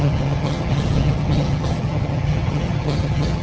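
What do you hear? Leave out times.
Goods train of covered freight wagons rolling across a steel girder bridge: a heavy low rumble with repeated clicks of wheels over the rail joints.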